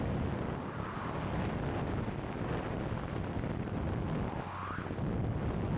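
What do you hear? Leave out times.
Wind rushing through the open door of a small skydiving jump plane in flight, buffeting the camera microphone, over the plane's engine running.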